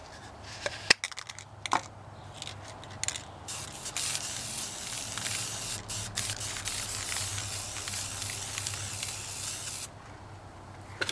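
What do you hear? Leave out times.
Aerosol spray paint can hissing in long passes.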